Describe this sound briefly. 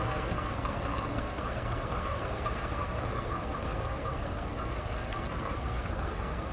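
Diesel-electric locomotive running light along the track, its engine and wheels on the rails growing steadily fainter as it moves away.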